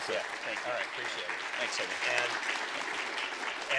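Audience applauding steadily, with a laugh and faint talk from the stage over it.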